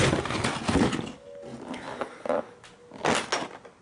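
Cardboard scraping and rustling as a boxed parts kit is pulled out of a cardboard shipping carton and handled, loudest in the first second, with a single sharp knock a little after three seconds in.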